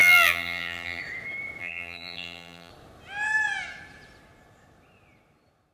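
Indian peafowl (peacock) calling: one loud arched honk just after the start, fainter calls behind it, and a last, quieter honk about three seconds in before the sound fades away.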